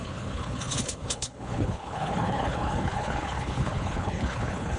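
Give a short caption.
Massey Ferguson 6455 tractor's four-cylinder diesel engine running.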